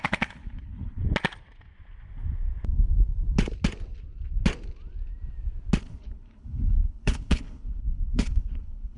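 AK-pattern rifle fitted with a Dead Air Wolverine PBS-1 suppressor, firing about a dozen suppressed shots at an uneven pace, a few in quick succession.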